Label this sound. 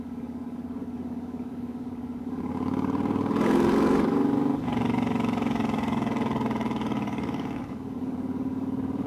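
motorcycle engine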